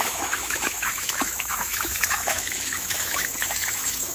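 A dog wading in a shallow creek pool, its paws making light, irregular splashes and sloshes in the water. A steady high insect drone runs underneath.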